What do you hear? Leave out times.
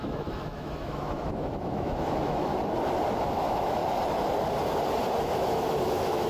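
A Keisei 3700 series electric train pulls into an underground station with a loud, steady running rumble of wheels on rail.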